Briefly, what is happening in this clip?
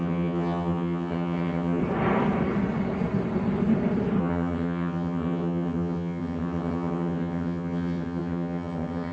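A steady engine rumble that goes on throughout.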